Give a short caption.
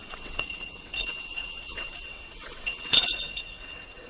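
A small metal bell of a Buddhist pilgrim tinkles, struck several times with its high ringing hanging on between strikes.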